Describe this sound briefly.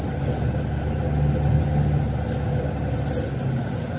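A car driving, heard as a steady low engine and road rumble that swells and eases gently. A few short clicks sound through it.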